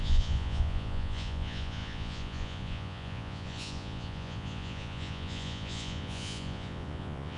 Soundscapes > Urban
Sitting at Las Heras Park - Morning (ST)
Recorded with Zoom H6studio XY built-in microphones.
Birds, Cars, Morning, Park, Sitting, Wind